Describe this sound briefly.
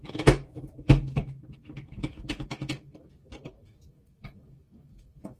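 Scattered small clicks and knocks of plastic parts being handled and fitted back into a hot glue gun's housing: the trigger, the heating element and the housing halves.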